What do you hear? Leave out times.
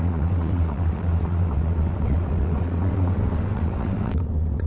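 Road noise of a moving pickup truck, heard from inside the cab: a steady low rumble of engine and tyres.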